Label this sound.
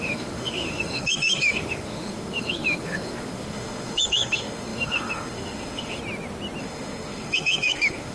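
snow goose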